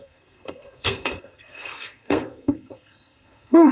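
About four sharp plastic clicks and knocks, the first about a second in: a mains plug being pulled out of a power strip and its leads handled on a workbench.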